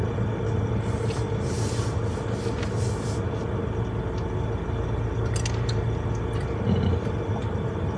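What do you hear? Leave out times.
Steady low engine hum idling, heard from inside a truck cab.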